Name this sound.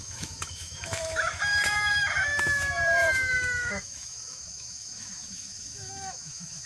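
rooster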